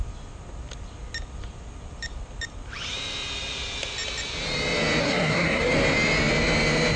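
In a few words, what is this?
drone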